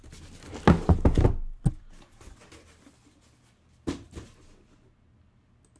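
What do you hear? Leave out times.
Cardboard shipping case being torn open by hand, with ripping, scraping and rustling of cardboard and thunks as the shrink-wrapped boxes inside are handled and set down.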